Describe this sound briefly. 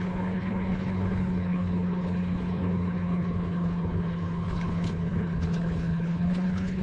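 Polaris snowmobile engine running at a steady cruising pace.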